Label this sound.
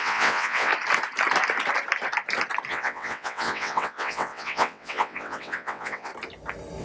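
applause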